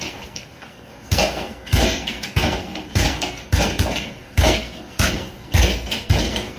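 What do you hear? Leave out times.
Boxing gloves striking a sideways-mounted double-end bag in quick flurries of punches, with short pauses between the flurries.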